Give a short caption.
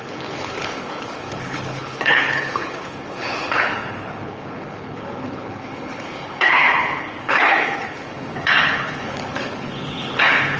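Spiked epoxy shoes clicking on a wet epoxy floor as a worker steps about: irregular sharp clicks, each with a short ring, coming in runs with a few pauses.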